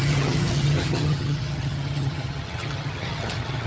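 A motor vehicle engine running nearby: a steady low hum that swells over the first second and then holds.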